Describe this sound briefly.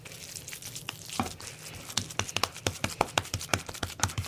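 Hands slapping and pressing raw minced meat into patties on a wooden board.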